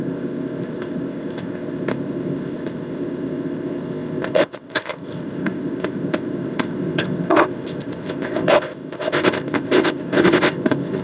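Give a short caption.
Steel ball peen hammer head scraping and rubbing against a wooden handle as it is worked down onto it, in a run of short scrapes with sharp knocks between them.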